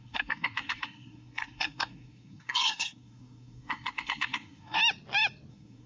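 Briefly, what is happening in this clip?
Common moorhen calling over and over, in short notes and quick runs of several notes with brief pauses between them, over a faint low hum.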